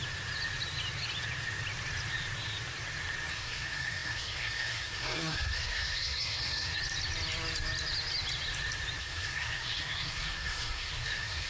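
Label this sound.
birds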